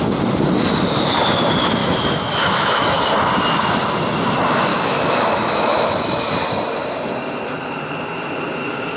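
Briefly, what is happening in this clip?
F-15DJ Eagle's twin jet engines.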